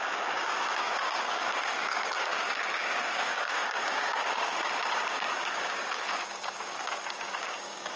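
Light, irregular clicking and ticking over a steady faint hiss, from a model train rolling along its track.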